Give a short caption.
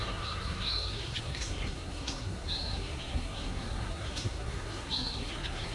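Outdoor birdsong: small birds chirping on and off, over a steady low rumble.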